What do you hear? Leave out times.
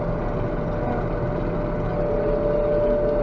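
Claas Jaguar 830 self-propelled forage harvester running steadily while it chops grass, heard from inside the cab: a constant engine drone with a steady high whine over it.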